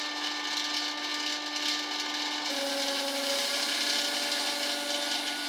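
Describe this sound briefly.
Angle grinder spinning a disc fitted with four free-swinging hammer heads, running at speed with a steady whine.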